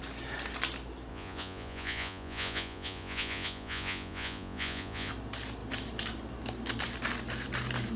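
Plastic Paterson-style film developing spiral being twisted back and forth, its two halves ratcheting with a steady run of sharp clicks as they draw the film onto the spiral. The clicks come a little faster in the second half.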